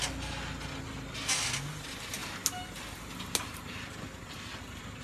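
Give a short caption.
Forland dump truck's diesel engine running steadily as the truck crawls forward carrying a full load of logs, a continuous low rumble.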